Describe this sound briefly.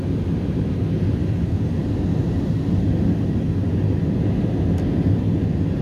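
Steady low rumble inside the cabin of an Airbus A320-232 climbing after takeoff: its IAE V2500 engines and the rush of air over the fuselage, heard from a window seat.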